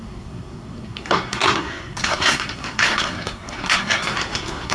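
Makeup brushes and products being picked through and set down: two sharp clicks about a second in, then a run of lighter clicking and clattering.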